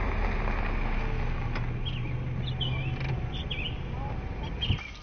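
A small hatchback car driving in and pulling up: a low engine rumble that eases off after about three seconds. Birds chirp over it, and a single thump sounds near the end.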